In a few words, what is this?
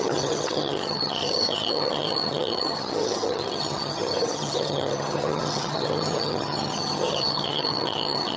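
songbird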